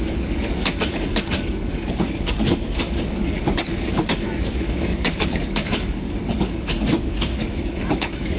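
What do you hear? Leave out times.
Bangladesh Railway intercity passenger coaches rolling past, their wheels clicking over the rail joints above a steady rumble.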